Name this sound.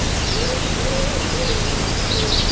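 house sparrow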